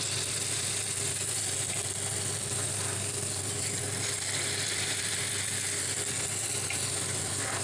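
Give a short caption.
Paniyaram batter sizzling in hot oil as it is poured into the wells of a paniyaram pan.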